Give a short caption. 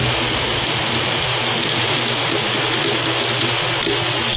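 Small Phillips screwdriver backing a tiny screw out of a netbook's plastic lid: a few faint scattered ticks over a steady hiss.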